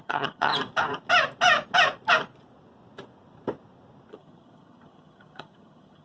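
Bench milling machine's quill feed squeaking as the cutter is lowered: a quick run of about eight squeaks, each sliding down in pitch. After that come a few light clicks.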